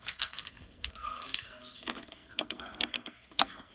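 Irregular clicks and taps of typing on a phone's on-screen keyboard, a few a second, the sharpest about three and a half seconds in.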